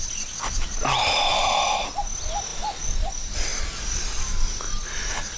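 A person breathing close to the microphone over a steady low rumble of wind and handling. A faint high steady insect drone runs underneath, and a few short chirps come about halfway through.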